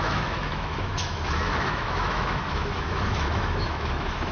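Scania tractor unit's diesel engine running as the truck pulls forward. A short hiss of air comes about a second in.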